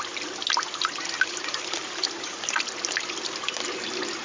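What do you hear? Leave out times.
Rain falling on leaves: irregular taps of single drops striking the leaves close by, over a steady soft hiss of rain.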